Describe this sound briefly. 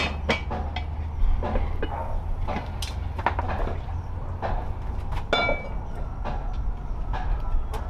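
A run of irregular knocks and clinks over a low hum.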